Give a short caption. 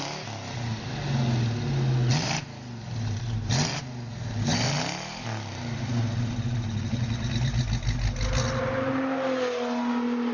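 A 1956 Ford F100's 390 FE V8.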